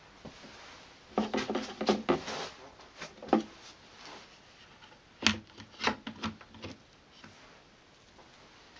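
Wooden knocks and rubbing as a wooden sanding disc with a black face is handled and set down onto the wooden base of a home-made disc sander, fitted over its bearing hub. The knocks come in two clusters, with a single knock between them.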